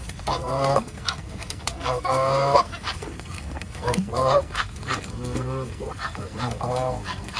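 Geese honking, several separate calls, the longest and loudest about two seconds in.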